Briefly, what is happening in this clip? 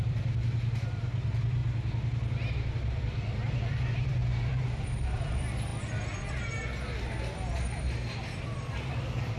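Street traffic: a steady low engine rumble from motorbikes and a van idling and moving, with faint voices of passers-by.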